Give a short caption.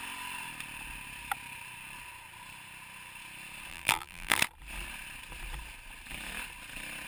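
Dirt bike engine running under the rider as it rides a rough trail, its pitch rising and falling with the throttle, mixed with wind noise. Several sharp knocks and clatters cut through.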